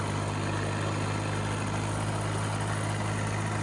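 Tractor engine running at a steady speed while the tractor drives along the road, a constant low drone with no change in pitch.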